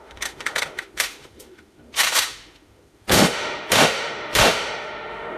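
Three pistol shots about a second and a half apart in total, each trailing off in echo, the first coming about three seconds in. Before them come light clicks and knocks of gun handling.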